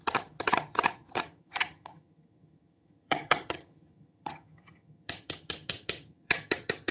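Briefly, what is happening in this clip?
Fingers handling a small hard-plastic toy makeup compact: several quick runs of light plastic clicks and taps.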